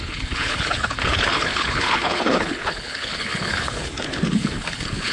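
Mountain bike rolling fast down a dirt trail: tyre and trail rumble with irregular knocks from bumps, and wind buffeting the microphone.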